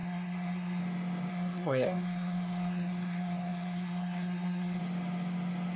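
Steady low electrical hum from the egg-candling equipment, with a fainter higher tone above it, cutting off at the very end.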